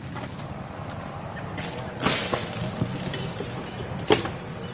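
A steady high-pitched insect chorus, with a few handling noises over it from a man climbing onto an ATV and working at a barrel feeder: a short rustle about two seconds in and a sharp knock about four seconds in.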